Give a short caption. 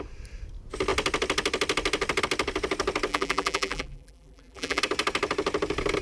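iRobot Looj 330 gutter-cleaning robot running in a rain gutter, its drive motor and spinning auger making a steady, rattly mechanical whir.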